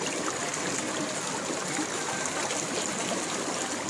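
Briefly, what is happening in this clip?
Shallow stream rushing steadily over rocks.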